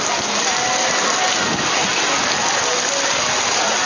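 Steady rush and splash of water on a water-park lazy river, where spray features pour into the flowing channel, with faint distant shouts over it.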